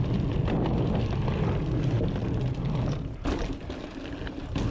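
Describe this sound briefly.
Voodoo Bizango 29er hardtail mountain bike riding over a wooden boardwalk, wooden steps and a dirt trail, heard from a chest-mounted action camera.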